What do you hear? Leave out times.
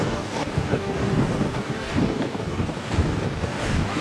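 Hurricane-force Bora wind blasting across the microphone.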